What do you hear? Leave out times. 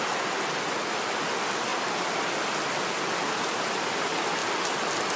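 Trinity River rushing over a shallow gravel riffle: a loud, steady rush of water.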